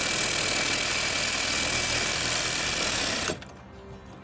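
DeWalt cordless reciprocating saw cutting through a padlock on a trailer door latch, a loud steady buzz of the blade on metal that cuts off suddenly about three and a half seconds in.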